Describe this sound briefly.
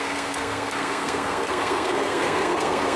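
Tubize 2069 steam tank locomotive moving slowly along the tracks, with light regular ticking over a steady hum.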